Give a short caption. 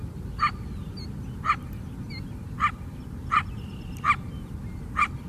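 A coyote barking.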